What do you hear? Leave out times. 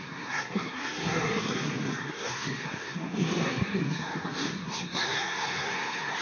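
Several 1/8-scale RC racing buggies lapping a dirt track, their small nitro engines whining and constantly rising and falling in pitch as they accelerate and brake.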